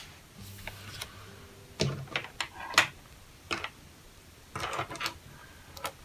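Hands handling a paper notebook on a wooden desk: scattered light taps and paper rustles, with a soft low thump near the end.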